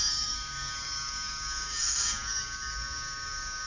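Hypograph tattoo machine converted to a rotary file, its small motor spinning the burr at speed with a steady high whine; a brief brighter hiss rises about two seconds in.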